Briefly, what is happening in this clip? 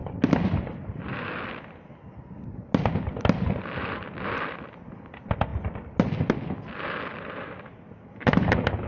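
Aerial fireworks shells bursting in quick succession.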